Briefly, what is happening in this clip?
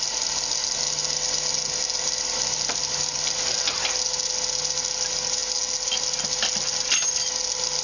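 Wood lathe running steadily with a small hard maple blank spinning, a constant mechanical hum.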